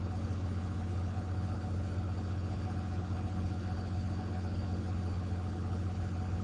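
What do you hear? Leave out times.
Riverboat engine running steadily under way: a constant low drone that never changes.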